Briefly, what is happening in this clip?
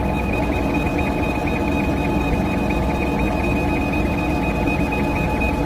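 CO2 laser engraver running as it engraves a metal tumbler on a rotary attachment: a steady high whine with fast, even ticking, over a steady low hum.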